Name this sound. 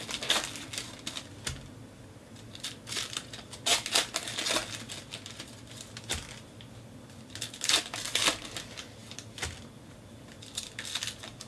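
card pack wrapper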